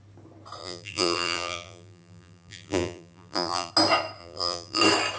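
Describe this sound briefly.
Metal spoon clinking and scraping against a ceramic soup bowl while eating, a dozen or so short clinks, some ringing briefly.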